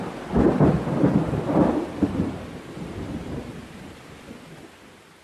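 A low rolling rumble with several crackling swells in the first couple of seconds, then fading away to nothing over the next few seconds.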